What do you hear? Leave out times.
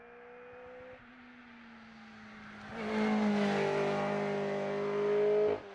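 Rally cars passing one after another at speed on gravel stages. The first is a Mitsubishi Lancer Evolution pulling away. Each engine revs high and drops in pitch in steps at gear changes or lifts, rising again as the next car approaches, with tyre and gravel noise.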